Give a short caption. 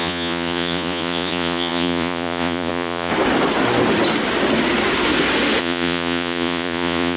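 Miniature railway train on the move: a steady rumble and clatter of the carriage wheels on the rails.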